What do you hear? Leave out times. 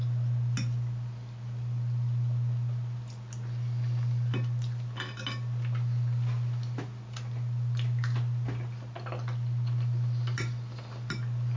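Metal knife and fork clinking and scraping against a ceramic plate while the last scraps of food are picked up: scattered sharp clinks.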